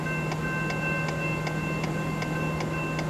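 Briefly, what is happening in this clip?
Railroad swing bridge in operation as its span swings.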